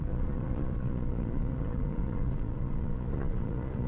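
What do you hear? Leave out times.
Massey Ferguson 5445 tractor's 4.4-litre Perkins common-rail diesel running steadily while plowing snow.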